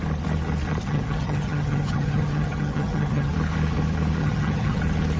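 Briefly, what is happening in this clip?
Car ferry's engine running steadily.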